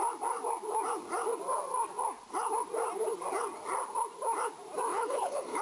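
A dog barking rapidly and without pause, with some higher yips mixed in, at a man acting as an attacker during protection training.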